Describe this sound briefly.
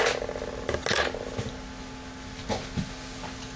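Small metal lock-cylinder parts being handled and set down: a few sharp clicks and knocks.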